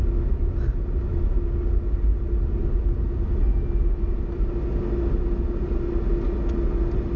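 A car being driven: the steady low rumble of the engine and tyres on the road, with a constant hum running through it, heard from inside the car.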